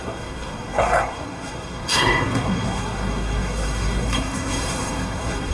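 Low background of a small restaurant with a steady low rumble, a short noise about half a second in and a sharp ringing clink about two seconds in.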